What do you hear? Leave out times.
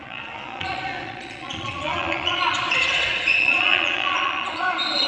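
Live basketball court sound in an echoing gym.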